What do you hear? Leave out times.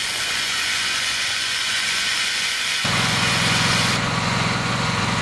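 Cavity wall insulation being injected: a steady loud hiss of beads and air rushing through the hose into the wall.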